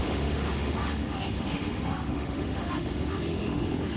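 Background chatter of a large crowd of people, with a steady low rumble underneath.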